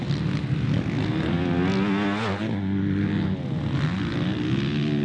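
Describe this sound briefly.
Several motocross bikes racing over a dirt track, their engines revving up and down in pitch again and again, with more than one bike heard at once as they come close and pass.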